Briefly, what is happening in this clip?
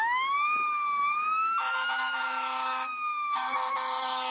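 Fire engine siren on an emergency run.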